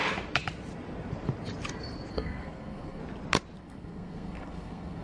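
Handheld camera being carried while walking: handling rustles and light clicks, with one sharp knock about two-thirds of the way through, over a steady low hum.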